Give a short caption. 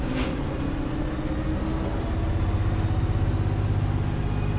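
Cab-interior sound of an ET122 diesel railcar's Komatsu SA6D140HE-2 engine running with a steady low rumble.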